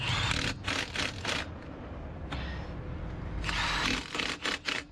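Metal clanks and scraping from hand work on a DAF truck's rear axle hub, where the half shaft is being removed, with a steady low engine rumble underneath.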